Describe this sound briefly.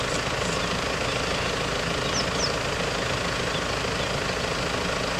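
A vehicle's engine idling steadily. A bird calls a few times over it, each time a quick run of three or four high, falling notes.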